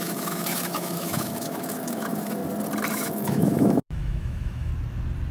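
Water from a garden hose spraying onto a tyre and wheel: a steady hiss with spattering. It cuts off abruptly about three and a half seconds in, leaving a quieter low rumble.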